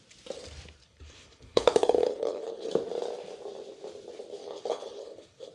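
Puppies scuffling and scratching on a wooden floor, then a sudden louder rough, pitched sound about one and a half seconds in that trails off unevenly over the next few seconds.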